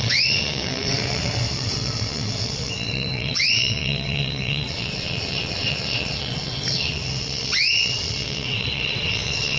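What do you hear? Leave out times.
Female domestic canary calling for a male.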